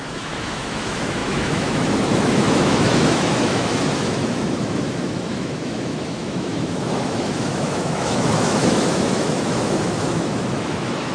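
Ocean waves surging and receding, swelling to a peak about three seconds in and again near nine seconds.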